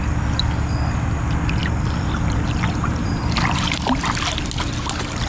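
Pool water splashing and sloshing as an arrow is swished around under the surface. The splashing starts about halfway through in quick, irregular splashes and stops shortly before the end, over a steady low background hum.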